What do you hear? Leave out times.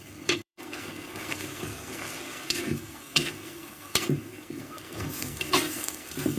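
Vegetables sizzling in a wok while a metal spatula stir-fries them, scraping and clicking against the pan at irregular intervals.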